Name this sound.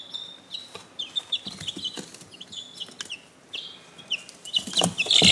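chick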